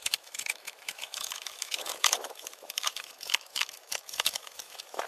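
Knife cutting a small hole through the side of a cardboard shoebox: a run of short, irregular scratching and tearing strokes of the blade through the cardboard.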